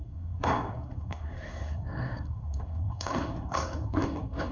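A long raw green gourd snapped in two by hand, with one sharp crack about half a second in. Several crisp, crunchy snaps follow in the second half.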